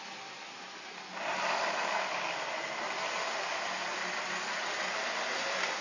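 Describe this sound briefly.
Model railway trains running on the layout.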